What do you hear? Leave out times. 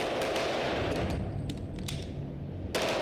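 Rapid strings of pistol shots fired close to the microphone, echoing in an indoor range bay.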